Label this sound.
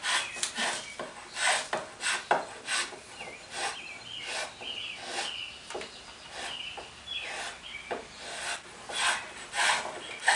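heel shave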